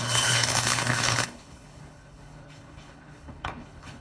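Wire-feed welder arc crackling for about a second and a half over a steady hum, then cutting off sharply as the trigger is released; it is welding a nut onto the built-up weld pile on a broken stud. A couple of faint clicks follow near the end.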